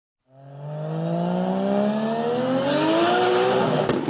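Car engine accelerating hard, fading in and rising steadily in pitch, then a sharp click about four seconds in and the pitch drops, as on a shift up a gear.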